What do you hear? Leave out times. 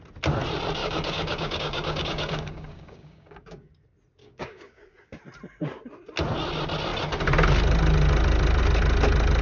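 Massey Ferguson 165 tractor engine being started.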